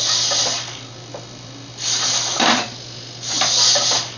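Hobby servos in an R2-D2 dome whirring in three short bursts as they swing the dome's door panels open, with one sharp click about two and a half seconds in.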